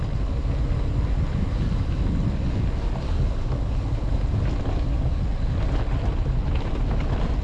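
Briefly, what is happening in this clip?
Heavy wind buffeting a GoPro Hero 11 Black's microphone during mountain biking.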